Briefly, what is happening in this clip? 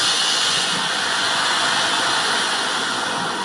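Steam hissing steadily from GWR 2-6-2T prairie tank locomotive 4555, swelling and easing a little.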